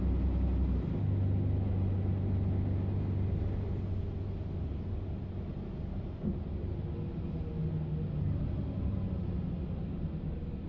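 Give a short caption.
Mercedes-Benz Citaro O530 LE bus's 12-litre OM457hla diesel engine running as the bus drives, heard from inside the passenger cabin.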